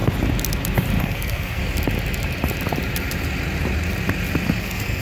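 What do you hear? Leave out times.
An engine idling with a steady low hum, overlaid by scattered light clicks and crackles.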